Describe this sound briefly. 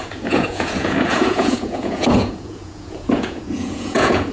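Cardboard packaging of an Apple iMac being handled: cardboard sliding and rustling.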